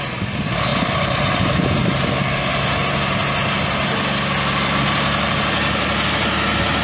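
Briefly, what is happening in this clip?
Caterpillar C12 inline-six turbo diesel in a 2004 Freightliner FLD120 SD semi truck, idling steadily.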